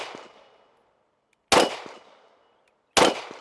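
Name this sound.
pistol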